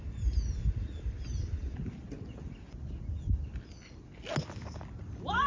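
A golf club striking a ball once, a single sharp crack about three-quarters of the way through, over faint outdoor wind rumble with small birds chirping briefly.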